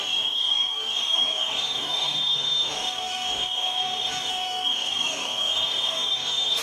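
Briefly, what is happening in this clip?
Steady rushing hum of the vacuum blower behind a manual case maker's perforated suction table.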